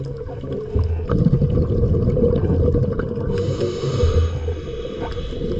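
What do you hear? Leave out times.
Underwater sound of a diver's dive.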